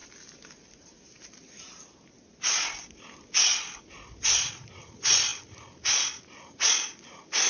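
Inflatable sleeping pad being blown up by mouth: after some faint rustling of the pad, seven quick, loud puffs of breath into its valve, evenly spaced a little more than one a second, starting about two seconds in.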